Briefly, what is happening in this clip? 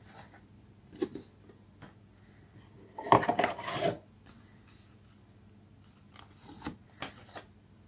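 Paper postcards being handled and flipped one at a time.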